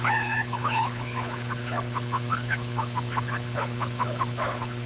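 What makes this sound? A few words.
chicken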